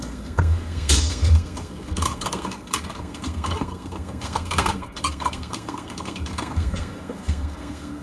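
Typing on a computer keyboard: irregular, quick key clicks that stop near the end.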